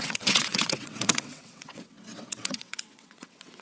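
Plastic candy wrappers crinkling and rustling as they are handled close to the microphone, with small knocks and rubs from the recording device being moved. Busiest in the first second and a half, then fainter scattered crackles.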